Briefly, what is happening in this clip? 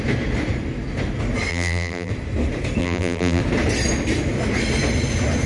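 R188 subway train running past a station platform.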